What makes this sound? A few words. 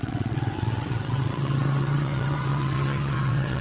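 motorcycle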